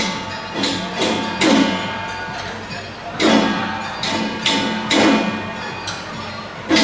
大仁街, Tamsui District - Traditional festival
Traditional festival parade
Zoom H2n Spatial audio
Tamsui District, New Taipei City, Taiwan